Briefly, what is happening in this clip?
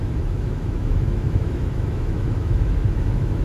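Inside a car's cabin while it drives slowly: a steady low rumble of engine and tyre noise.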